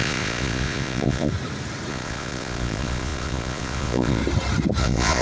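Farm tractors' diesel engines driving past one after another. The engine sound grows louder near the end as the next tractor comes close.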